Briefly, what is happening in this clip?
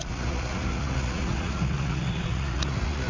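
Outdoor ornamental fountain splashing: a steady rushing of falling water with a low rumble underneath and a few faint clicks.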